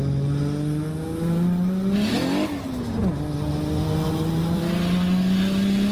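Toyota Chaser JZX100's 1JZ inline-six accelerating, heard from inside the cabin: the engine pitch climbs, drops sharply with a gear change about two and a half seconds in, then climbs steadily again and falls away just before the end.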